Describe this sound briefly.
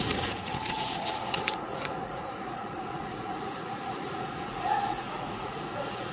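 A Chiba New Town Railway 9100 series WN-drive motor car running between stations: a steady whine at constant speed under the noise of the wheels on the rails.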